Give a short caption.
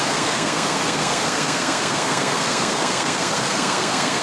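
Steady, unbroken rushing of flowing water from a forest stream, an even wash of noise with no pauses or separate sounds.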